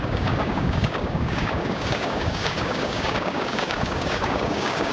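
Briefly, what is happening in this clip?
Wind buffeting the microphone, with water splashing as a dog runs through shallow water.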